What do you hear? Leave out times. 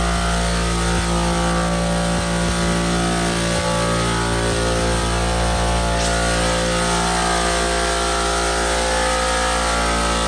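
Air compressor running steadily, a loud constant motor drone with a low hum.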